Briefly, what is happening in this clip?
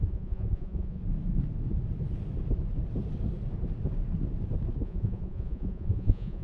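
Steady wind buffeting an open camera microphone during parasailing, heard as a continuous low rumble.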